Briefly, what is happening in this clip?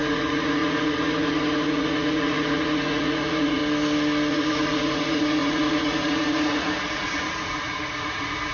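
CNC wood lathe turning a wooden column: the spindle and cutter run with a steady whine over the hiss of the cut.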